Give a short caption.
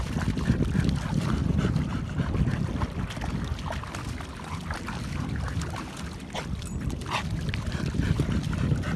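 Shallow water splashing as a large dog runs through the shallows.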